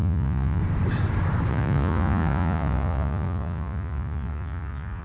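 Road traffic noise: a steady low engine hum with tyre and road noise that swells about one and a half seconds in and fades toward the end, as of a car going by.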